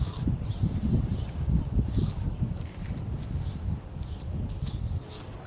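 Soft, irregular rubbing and scraping of a gloved finger smoothing thin-set mortar joints between flexible stone veneer pieces, with short high swishes scattered through it, over a low irregular rumble.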